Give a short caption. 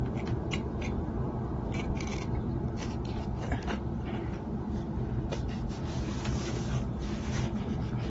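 A small hand blade scoring and scraping a leather insole on a shoe last.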